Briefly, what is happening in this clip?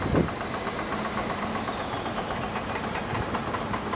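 An engine running with a fast, even knocking clatter that swells and fades.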